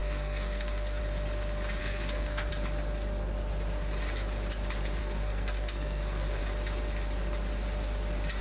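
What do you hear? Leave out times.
Vacuum with a wide corrugated hose running steadily, a constant hum and whine under a hiss, with scattered faint crackles as hay and grit rattle up the hose.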